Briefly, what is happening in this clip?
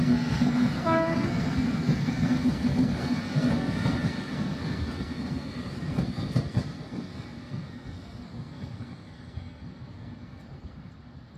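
ŽCG series 412 electric multiple unit passing close by, its wheels rumbling on the rails.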